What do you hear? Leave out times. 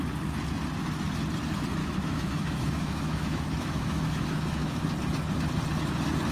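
Diesel engine of a Kaset Pattana rice combine harvester, a Hino 195 turbo, running steadily under load while it harvests. It gets steadily louder as the machine comes closer.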